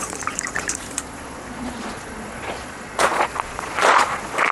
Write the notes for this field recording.
walk at the Cemetery on the 2nd of November. Several people talking and walking on the gravel